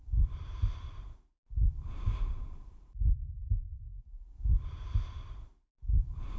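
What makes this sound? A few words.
breathing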